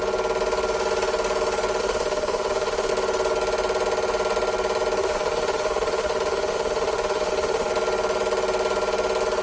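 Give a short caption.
Super 8 film projector running: a steady mechanical hum of several fixed tones over a faint hiss, unchanging throughout.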